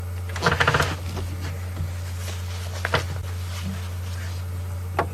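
A steady low hum with a short crackle of clicks about half a second in, then single faint clicks around three and five seconds in.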